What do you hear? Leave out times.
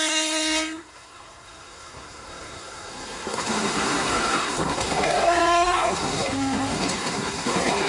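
Indian Railways WAP-4 electric locomotive hauling the Charminar Express through a station at speed.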